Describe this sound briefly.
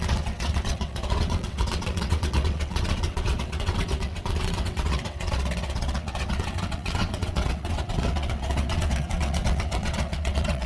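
406 cubic-inch small-block Chevy V8 idling steadily, a constant low rumble from its exhaust.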